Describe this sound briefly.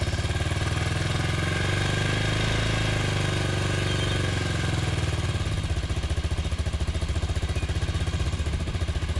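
1980 Yamaha XT500's single-cylinder four-stroke engine running just after its first start of the year.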